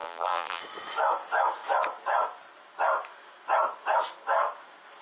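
A dog barking repeatedly, about a dozen short barks in quick runs, stopping about four and a half seconds in. A sharp click near the end.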